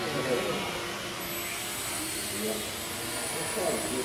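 Blade mQX micro quadcopter's four small brushed electric motors and propellers whirring steadily, with a thin high whine that comes in about a third of the way through.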